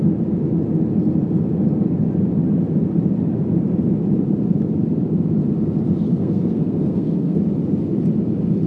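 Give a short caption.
Jet airliner cabin noise in the climb after takeoff: a steady, low drone of the engines and rushing air, unchanging throughout.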